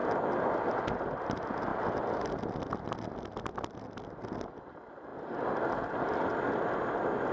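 Rushing noise of a bicycle in motion: wind on the ride-mounted camera's microphone and tyres rolling on asphalt, with scattered sharp clicks. It eases off for about a second midway, then picks up again.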